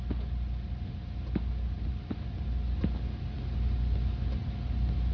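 Steady low rumble with a constant hum tone running under it, and a few faint taps or knocks less than a second apart in the first half.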